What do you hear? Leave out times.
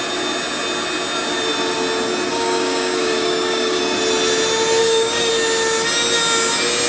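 Rotary-tool spindle of a Shapeoko 2 desktop CNC router running with a steady high whine while a 1/16-inch bit carves into plywood.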